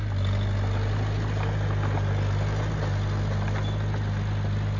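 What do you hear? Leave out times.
Diesel engine of a Komatsu D20P crawler bulldozer running steadily at working speed.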